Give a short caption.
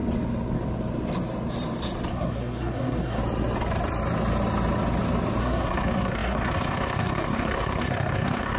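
Diesel engine of a Swaraj 744 FE tractor idling steadily.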